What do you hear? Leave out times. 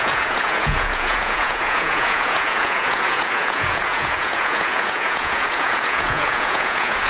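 Audience applauding, long and steady at a loud, even level.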